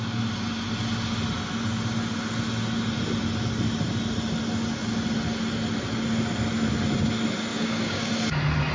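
Jet airliner's engines running steadily as it taxis, a continuous hum with a higher whine over it. A little before the end the sound changes abruptly to a deeper, lower hum.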